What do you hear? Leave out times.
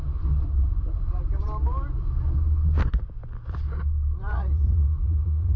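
Steady low rumble of a fishing boat's outboard engines.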